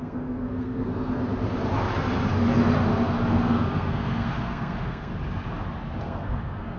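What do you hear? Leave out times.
A motor vehicle passing by.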